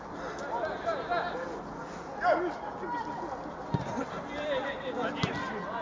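Men's voices calling and chattering across the football pitch, with two sharp knocks about four and five and a half seconds in.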